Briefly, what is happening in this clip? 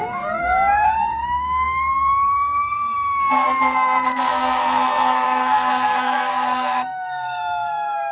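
Fire trucks responding with sirens.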